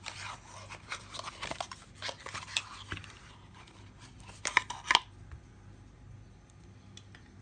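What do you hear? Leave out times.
Cardboard nail polish box being handled and opened, with scraping and rustling.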